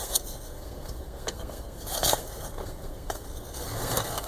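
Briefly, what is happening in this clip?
Papers and other items being rummaged through and handled by hand: scattered rustles, crinkles and clicks over a steady low rumble.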